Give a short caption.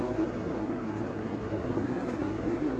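Steady hum of road traffic from the street and the elevated expressway running alongside, a continuous low rumble.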